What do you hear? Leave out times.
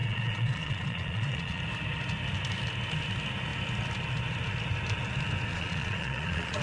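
HO-scale model diesel locomotives running along the layout.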